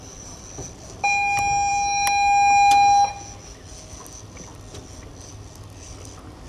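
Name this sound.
horn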